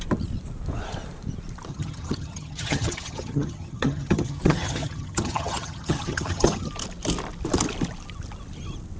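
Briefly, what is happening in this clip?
A hooked sea bass splashing at the surface beside a sit-on-top kayak as it is grabbed by hand and lifted out of the water.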